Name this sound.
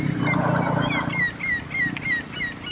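bird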